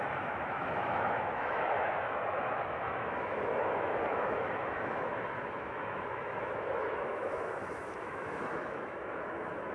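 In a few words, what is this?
jet airliner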